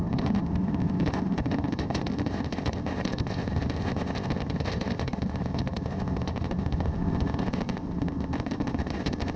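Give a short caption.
Engine of a vehicle following the skater, running steadily under rushing wind, its pitch drifting slowly up and down with speed.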